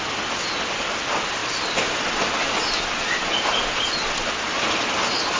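Steady rain patter in the background with a few short, high bird chirps scattered through it.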